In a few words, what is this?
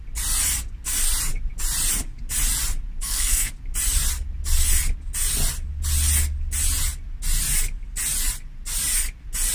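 spray can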